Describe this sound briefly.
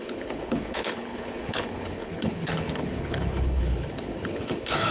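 Epson L805 inkjet printer going through its power-on start-up cycle: scattered clicks.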